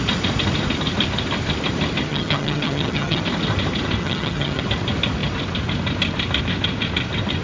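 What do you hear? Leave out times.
Tractor engine running steadily, with a rapid, even ticking clatter over a low rumble.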